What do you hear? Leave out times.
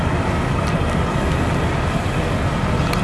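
Wind buffeting the microphone outdoors, a steady rushing rumble with a few faint clicks.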